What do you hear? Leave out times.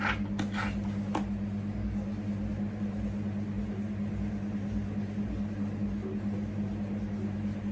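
Handheld spray bottle spritzing several times in quick pumps, in two groups.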